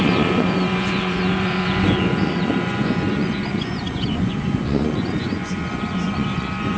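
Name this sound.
model airplane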